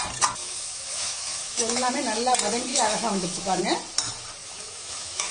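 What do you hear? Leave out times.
Metal spatula scraping and knocking against the sides of a stainless steel pressure cooker as a thick masala of onions and tomatoes is stirred.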